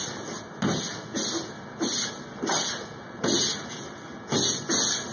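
Martial artist performing a bo staff form: a run of about eight short, sharp hissing swishes, roughly one every three-quarters of a second, louder toward the end.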